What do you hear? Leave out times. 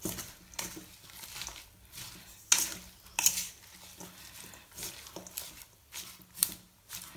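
Spatula stirring and tossing shredded cabbage and carrots in a stainless steel mixing bowl, with irregular clacks and scrapes against the metal.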